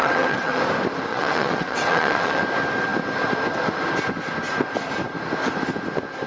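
GE Genesis diesel locomotive standing at the head of a stopped Amtrak passenger train, its engine running steadily with a thin, steady high whine over the engine's running noise.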